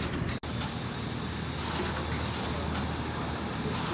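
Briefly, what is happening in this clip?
Jelly sachet form-fill-seal packing machine running.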